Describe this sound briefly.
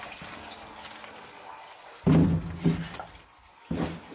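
Footsteps on concrete stairs strewn with rubble.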